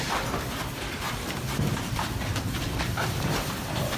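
Footsteps on a carpeted floor: a series of soft, irregular footfalls at a walking pace, with one sharper knock just under two seconds in.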